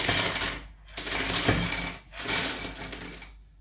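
Soya chunks tipped from a glass bowl into a ceramic bowl in three pours, a clattering rush each time, fading out near the end.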